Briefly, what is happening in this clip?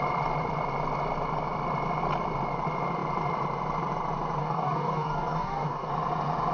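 Harley-Davidson Softail Heritage V-twin engine running, heard from on the bike as it rides through town streets. The engine note drops and climbs again a few times as the bike slows and pulls away.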